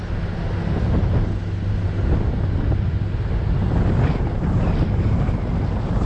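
Wind buffeting the microphone over the steady low rumble of a car driving along a sandy track.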